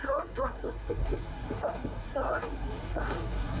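Indistinct speech in short stretches, over a steady low rumble.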